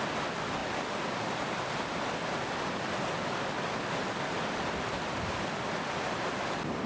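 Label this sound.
waterfall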